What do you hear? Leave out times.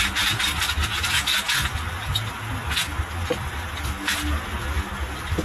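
Light clicks and taps of a swing-top glass jar being handled while used cooking oil is poured from it into a tissue-and-face-mask filter and the jar is set back down.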